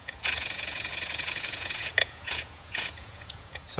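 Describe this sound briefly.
Accucraft Ruby live steam locomotive chassis running on compressed air, its cylinders puffing out air as the wheels turn. After a quiet start come a quick rapid run of puffs.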